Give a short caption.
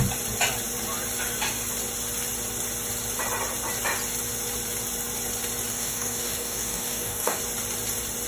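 Steak searing in a hot pan on a gas stove: a steady sizzling hiss, with a faint steady hum under it and a few light clicks and knocks scattered through.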